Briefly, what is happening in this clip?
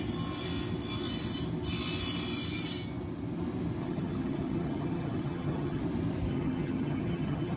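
Straight-piped 392 HEMI V8 idling steadily, a dense low exhaust rumble.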